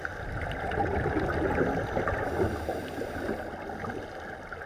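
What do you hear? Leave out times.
Scuba divers' exhaled bubbles heard underwater as a muffled bubbling and gurgling.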